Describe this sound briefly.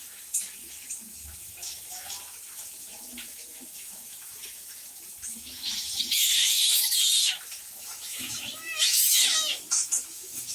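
Two kittens wrestling.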